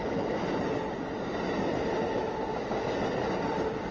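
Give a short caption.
Passenger locomotive's multi-chime air horn blowing for a grade crossing.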